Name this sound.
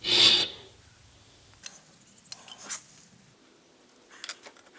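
file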